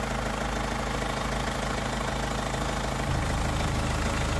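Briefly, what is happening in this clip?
Hyundai Santa Fe's 2.0-litre turbo-diesel four-cylinder engine idling steadily, heard up close under the open hood.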